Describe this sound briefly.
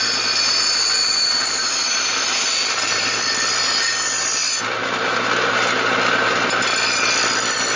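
Bench grinder running with a steel lawnmower blade held against its grinding wheel, sharpening the blade's cutting angle: a steady motor hum under a loud, hissing grind.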